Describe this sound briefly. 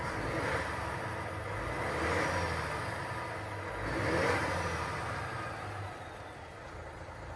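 Volvo FH500 truck's 13-litre straight-six diesel idling steadily, heard from inside the cab.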